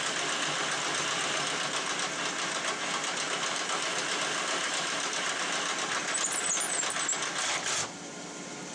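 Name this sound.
lathe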